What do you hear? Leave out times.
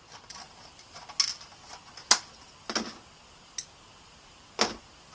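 Scissors cutting into a hard plastic blister pack. There are several sharp, irregularly spaced snips and crackles of stiff plastic.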